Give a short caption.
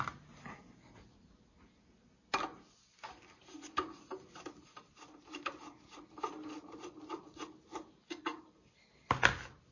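Screwdriver working the corner screws of the cooling fan on a Bitmain Antminer L3+ miner's metal case: faint scraping and small clicks.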